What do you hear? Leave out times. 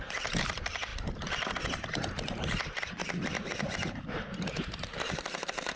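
Electric gel ball blaster firing in rapid bursts, a fast clatter of clicks and pops.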